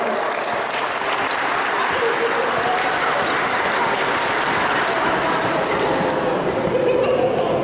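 Spectators applauding steadily in an indoor sports hall, with voices mixed in underneath.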